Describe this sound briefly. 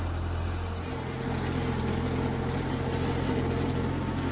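New Holland 5620 TX Plus tractor's diesel engine running steadily under load while pulling a duck foot plough through dry soil.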